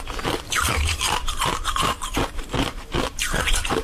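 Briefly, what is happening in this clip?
Clear ice cubes being bitten and chewed: a continuous run of sharp, rapid crunches. Mixed in are cubes scraping and clinking against each other in a plastic tub as more are picked up.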